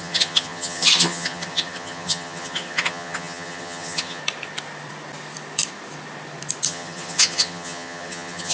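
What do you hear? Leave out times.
Plastic LEGO bricks clicking and snapping together as they are pressed onto a small build by hand: irregular sharp clicks, some in quick clusters, over a faint steady hum.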